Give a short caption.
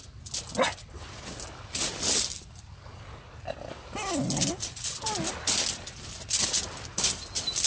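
A dog whining in short rising and falling whimpers at intervals, among repeated brief hissy scuffs and rustles.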